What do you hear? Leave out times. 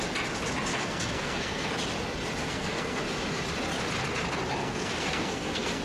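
Freight train of flat wagons loaded with shipping containers rolling past: a steady rumble of steel wheels on rail with repeated clicking as the wheels cross rail joints.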